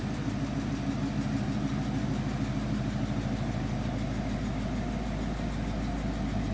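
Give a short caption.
1979 Ford Bronco's V8 engine idling steadily.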